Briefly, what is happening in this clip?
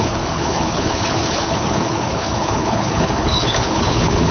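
School bus engine and road noise heard from inside the cab while driving, a steady low rumble with a faint high whine that slowly rises in pitch.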